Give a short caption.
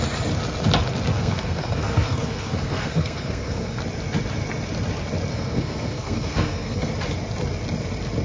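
Corned beef and cabbage stew simmering in a frying pan: a steady sizzle with an occasional small pop.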